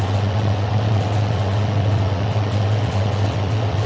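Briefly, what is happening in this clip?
KONE MiniSpace traction elevator descending at speed, heard from inside the car: a steady low hum over an even rushing noise.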